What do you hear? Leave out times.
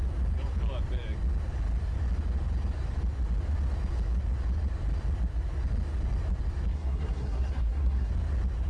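Wind buffeting the microphone in a steady low rumble over the wash of a flowing river.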